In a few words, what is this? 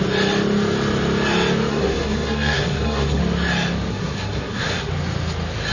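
vehicle engine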